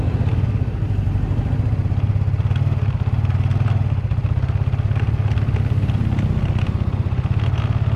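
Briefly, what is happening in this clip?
Yamaha Mio scooter's single-cylinder four-stroke engine idling steadily, with a light click now and then.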